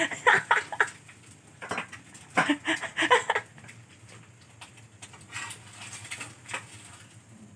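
Hot oil spattering and crackling in a frying pan as an egg fries, a burst of sharp pops over the first few seconds that then dies down to a faint hiss.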